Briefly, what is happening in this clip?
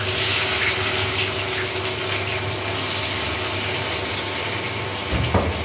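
Food sizzling in hot oil in a kadai on a gas stove, a steady hiss over a low hum.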